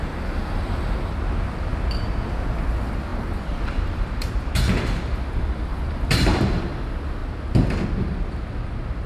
Brussels, Rue du Bailly / Parvis de la Trinité.
Bells, birds, trams and unfortunately too many cars.
Ixelles, Belgium, 13 May 2011